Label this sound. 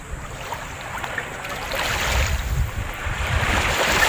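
waves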